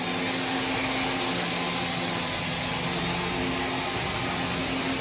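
Electric terrazzo floor-grinding machine running steadily: an even motor hum with a constant hiss.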